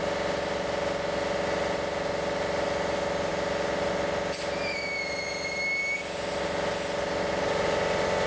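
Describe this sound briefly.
Steady machine hum, most likely an air compressor running, while compressed air from the hose fills a narrow tyre on a steel wheel to seat its beads.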